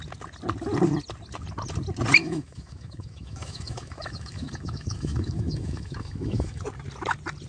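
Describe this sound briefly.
Puppies nursing.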